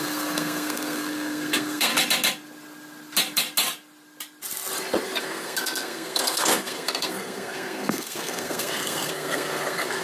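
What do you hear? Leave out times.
Metalworking shop noise: irregular metal clanks and knocks over a steady motor hum.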